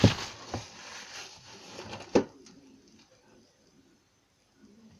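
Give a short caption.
Plastic bag crinkling and rustling as slime is pulled out of it by hand, with a couple of sharper crackles.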